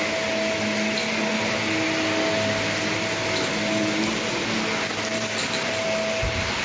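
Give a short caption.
Upright bagless vacuum cleaner running steadily on carpet, a constant whine over its rushing air.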